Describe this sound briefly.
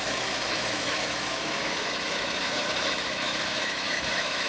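Turbo swing-blade portable sawmill running steadily, its small engine driving the circular blade as it saws along a log.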